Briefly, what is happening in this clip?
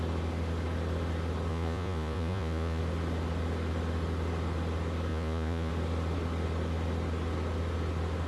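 Steady drone of a single-engine light aircraft's piston engine and propeller, heard inside the cockpit in level flight.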